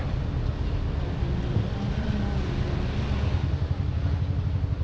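Loud, steady low rumble of wind buffeting the microphone, mixed with vehicle traffic noise.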